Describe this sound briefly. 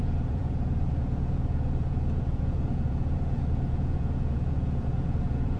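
City bus engine heard from inside the cabin, idling steadily while stopped.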